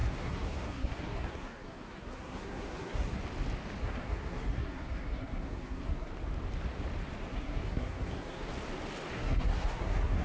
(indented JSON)
{
  "title": "alt reddevitz: strand - the city, the country & me: beach",
  "date": "2010-10-03 16:37:00",
  "description": "on the windy side of the peninsula\nthe city, the country & me: october 3, 2010",
  "latitude": "54.32",
  "longitude": "13.61",
  "timezone": "Europe/Berlin"
}